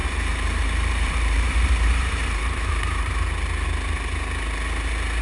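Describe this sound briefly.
Sodi rental go-kart's small engine running under throttle, its pitch rising and falling as the kart speeds up and slows, with a heavy rumble of wind on the microphone.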